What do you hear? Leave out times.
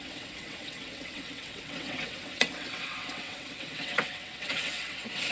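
Pork pieces frying in a metal pan, a steady sizzle with a few sharp clinks of metal on the pan.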